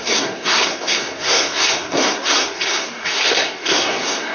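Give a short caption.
Spatula stirring and tossing curry leaves, dried red chillies and urad dal as they dry-roast in a non-stick kadai.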